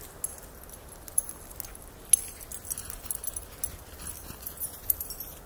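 Wood bonfire crackling: irregular sharp pops and snaps, the loudest about two seconds in.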